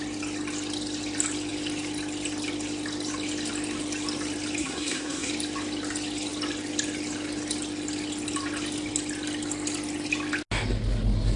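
Koi pond water dripping and trickling with small scattered ticks over a steady low hum. About ten and a half seconds in it cuts off suddenly and a louder, deeper rumble takes over.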